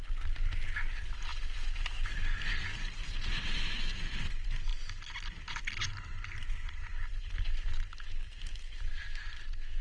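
Mountain bike rolling fast downhill over rock slabs and loose gravel: tyre noise and the bike rattling, with occasional sharp knocks over bumps. Heavy wind rumble on the camera's microphone.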